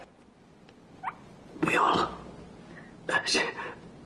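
Breathy, unworded vocal sounds from a distressed person: a brief rising whimper about a second in, then two short gasping sobs.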